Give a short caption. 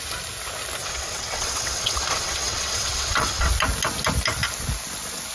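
Wire skimmer clicking and tapping against an enamel frying pan as fried fish is lifted out of the hot oil, over a faint sizzle of the oil.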